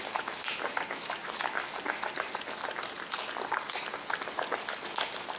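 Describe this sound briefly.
Capybara chewing curly kale up close: a quick, continuous run of small crunching clicks as the leaves are bitten and chewed.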